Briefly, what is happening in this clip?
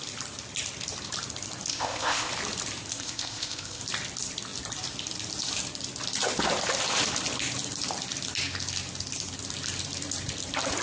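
Water splashing and dripping as a fishing magnet on a rope is thrown into a river and hauled back out, water running off the wet rope. Separate splashes stand out.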